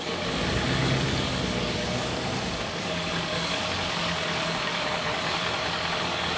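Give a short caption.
Pickup truck engine idling steadily.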